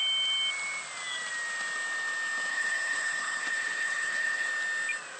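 FMS 1400mm P-40B electric RC model running on the ground with its onboard engine sound system on: a steady high whine over a noisy hiss. The whine drops in pitch about a second in and cuts off shortly before the end. A short high beep sounds near the start.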